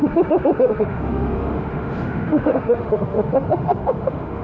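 Suzuki TU250X motorcycle's single-cylinder engine running at steady road speed, heard from the rider's position, with two short runs of a person's voice over it.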